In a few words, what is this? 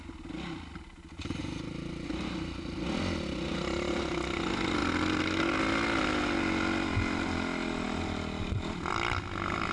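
dirt bike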